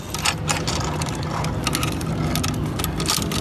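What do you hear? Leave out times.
Sharp metallic clicks and clinks of steel carabiners and a zip-line trolley being handled at a steel cable.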